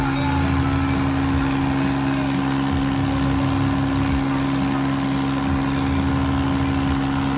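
Diesel tractor engine running steadily at a constant speed while the tractor drives along a road, with a low uneven rumble underneath.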